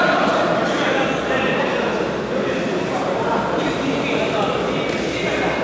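Indistinct chatter of many voices echoing around a large sports hall, steady throughout with no single clear speaker.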